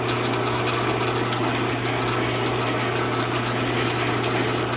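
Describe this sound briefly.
Drill press running a drum sanding attachment, with the metal threaded collar of a DeWalt screwgun held against the spinning drum and sanded down to size. A steady motor hum under a continuous rubbing grind.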